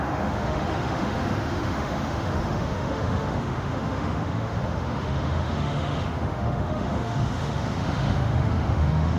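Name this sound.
road traffic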